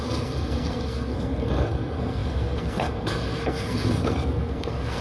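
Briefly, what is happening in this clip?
A metal spoon stirring thick batter in a metal vessel, scraping the sides with irregular sharp clicks against the metal.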